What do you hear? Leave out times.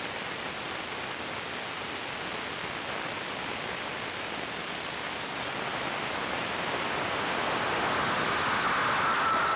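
Hybrid rocket motor firing.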